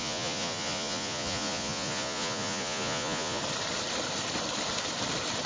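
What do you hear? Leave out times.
Dreimühlen waterfall rushing steadily: an even, hissing noise of falling water that does not let up.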